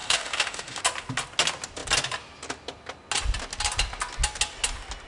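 Steel truck wheel bolts clattering on metal factory conveyor machinery: a dense, irregular run of metallic clinks and clicks, joined by heavier low thuds from about three seconds in.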